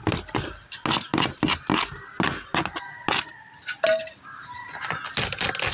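Pink plastic cage tray knocked repeatedly against the ground to shake out wet wood-shaving bedding: a run of sharp, irregular knocks, two or three a second, pausing for a moment in the middle and starting again near the end.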